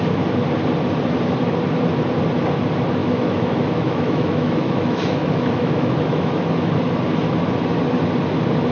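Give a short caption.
Steady drone of commercial kitchen equipment.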